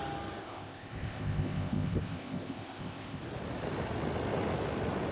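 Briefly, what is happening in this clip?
Diesel engine of a JCB 3DX backhoe loader running, heard in several separately cut shots with abrupt changes in the engine sound between them.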